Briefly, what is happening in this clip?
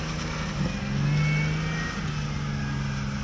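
Off-road Jeep engine pulling under throttle as the Jeep drives close past.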